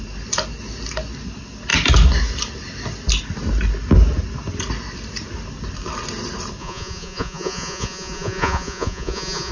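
A person chewing a fried chicken sha phaley pastry, with small clicks of chewing throughout and two louder bites about two and four seconds in.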